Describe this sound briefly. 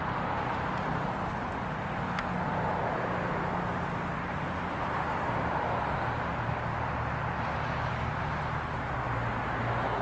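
Steady outdoor background noise, a low rumble and hiss.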